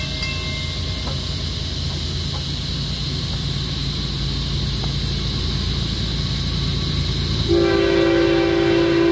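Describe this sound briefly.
Florida East Coast Railway diesel freight train passing, its multi-chime horn sounding a series of blasts in the long, long, short, long grade-crossing pattern, the pitch dropping as the locomotive goes by. Under it the locomotive engine rumbles steadily and the wheels clack over the rail joints.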